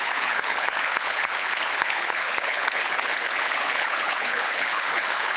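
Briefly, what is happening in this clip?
Large theatre audience applauding steadily: a dense, unbroken mass of clapping hands from a full house.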